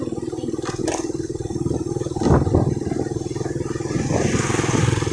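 Small motorcycle engine running steadily with a fast, even pulse, and a brief knock about halfway through.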